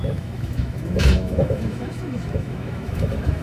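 Inside a running Tama Toshi Monorail car: a steady low running hum, with one sharp, loud knock about half a second in and low murmuring voices.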